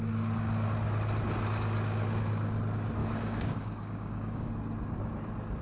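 Farm tractor engine running steadily while pulling a row-crop planter through the field, heard from inside the cab as a constant low hum. A single sharp click comes about three and a half seconds in.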